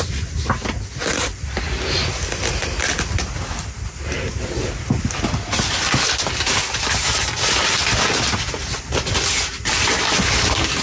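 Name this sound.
newspaper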